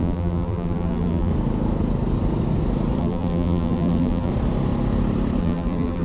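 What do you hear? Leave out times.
City street traffic heard from a moving bicycle.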